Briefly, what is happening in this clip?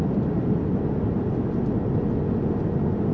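Steady cabin noise of a jet airliner in cruise, heard inside the cabin: an even, low rush of engines and airflow.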